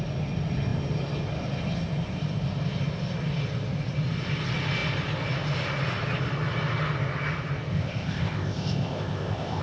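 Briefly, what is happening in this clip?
RAAF F/A-18 Hornet's twin jet engines running as the fighter rolls along the runway.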